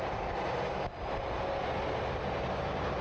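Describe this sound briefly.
DB class 215 diesel-hydraulic locomotive running close by.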